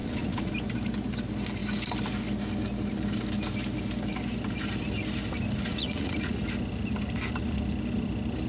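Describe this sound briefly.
Day-old quail chicks moving about: light pattering and scratching with a few sharper taps, and faint peeping, over a steady low hum.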